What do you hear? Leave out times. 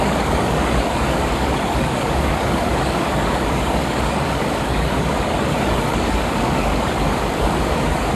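Steady rushing noise of a fast-flowing, flooded river.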